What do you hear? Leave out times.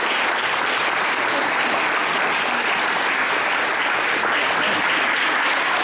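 An audience applauding steadily and without a break, a long ovation for a performer's bows.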